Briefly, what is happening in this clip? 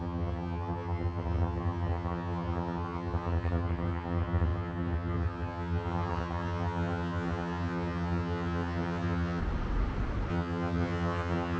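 City road traffic.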